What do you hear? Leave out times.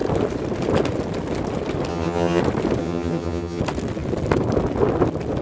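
Gusty wind buffeting the microphone, with icy sleet or hail pattering in many small ticks throughout.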